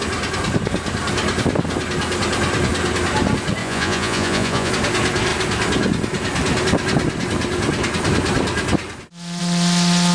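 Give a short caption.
A boat's hot-bulb engine thudding irregularly under wind and water noise.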